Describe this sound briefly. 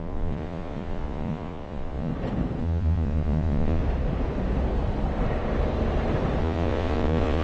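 Steady rumble of riding an electric scooter, with a few short clicks and knocks along the way.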